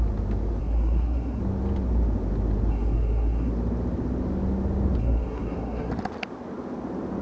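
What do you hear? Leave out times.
Steady driving noise of a BMW 520d F10: the low drone of its four-cylinder diesel under tyre and road rumble.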